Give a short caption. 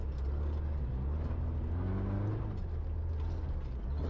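Off-road vehicle's engine pulling under load on a climb, a steady low drone rising and falling in pitch with the throttle.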